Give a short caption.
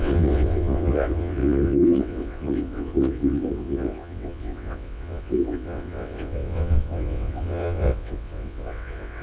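Muffled underwater noise heard through a submerged camera: low rumble and water movement with scattered clicks.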